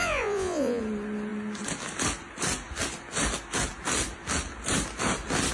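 Orange tabby domestic cat giving one long yowl that slides down in pitch, then a quick run of short, rough, hissing sounds at about three a second, mouth open toward a hand in front of it.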